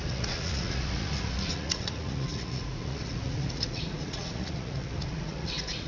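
Sheet of origami paper crinkling and rustling in the fingers as it is pinched and shaped into a paper cat, with scattered small crackles over a steady low hum.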